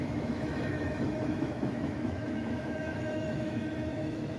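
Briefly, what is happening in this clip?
CN freight train of autorack cars rolling steadily past close by: a continuous loud rumble of steel wheels on rail, with a steady ringing tone running through it.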